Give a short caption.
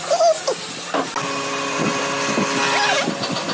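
Square end-grain wooden blocks being shifted and pushed together by hand on a plastic sheet, with a couple of sharp wooden knocks.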